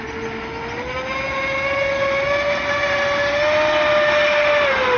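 Electric motor of a 6S-powered RC speedboat running at speed, a high steady whine. Its pitch rises about a second in, holds, then drops near the end, and it grows louder as the boat comes nearer.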